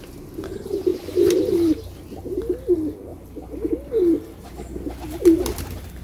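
Domestic pigeons cooing: a run of low coos that rise and fall in pitch, one after another about once a second, with a few faint clicks among them.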